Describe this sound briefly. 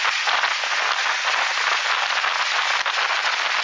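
Fire truck driving, with engine and road noise heard in the cab.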